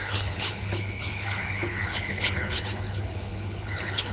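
Knife blade scraping along the wet skin of a Bombay duck fish in quick, irregular strokes, about three or four a second, cleaning the fish. A steady low hum runs underneath.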